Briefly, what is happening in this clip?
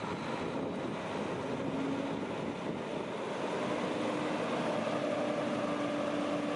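Volvo D13 12.8-litre diesel engine of a tandem-axle day cab tractor running, its pitch stepping up and down with engine speed.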